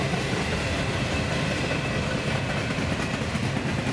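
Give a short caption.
Intermodal container well cars rolling past, their steel wheels clicking over the rail joints under a steady rush of rolling noise.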